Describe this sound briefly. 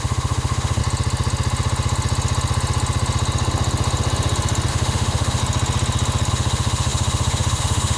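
A steady low engine drone with a fast, even pulse.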